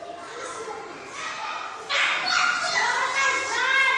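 Children's voices calling and shouting in a large, echoing room, growing louder about halfway through.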